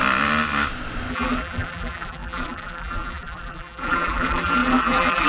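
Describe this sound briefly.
Enduro motorcycle engine heard from on the bike, revving up and falling back again and again as the rider works the throttle along a rough dirt trail, with occasional sharp knocks from the bumps.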